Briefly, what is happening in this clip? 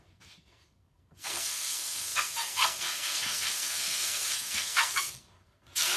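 Two long, steady hisses.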